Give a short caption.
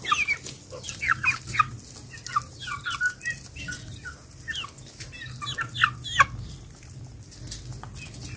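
Domestic chickens clucking in short, scattered calls while pecking at an orange held out by hand.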